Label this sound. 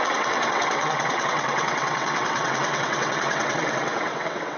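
car engine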